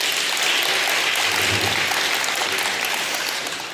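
Audience applauding, a steady spread of clapping that fades near the end.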